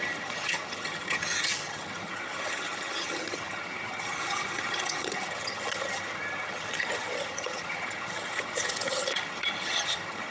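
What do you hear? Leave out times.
A large knife cutting and tapping through a whole fish onto a wooden stump chopping block, sharp knocks at irregular intervals as the fish is scored. Crows caw in short bursts in the background several times.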